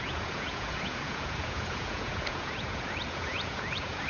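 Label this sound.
bird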